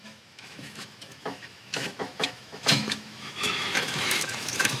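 Steel ring pins being pushed into a PTO quick-attach adapter and their rings snapped over: a series of light metal clicks and clinks, then a lighter rattle in the last second or two.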